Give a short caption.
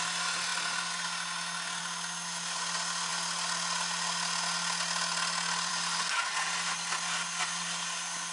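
Battery-powered 1960s Cragston Playboy tin toy's electric motor and gear train running steadily with a whirring hum.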